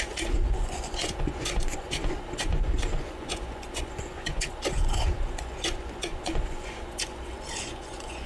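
Chunks of freezer frost crunching: irregular crisp cracks, several a second, with a few low thumps.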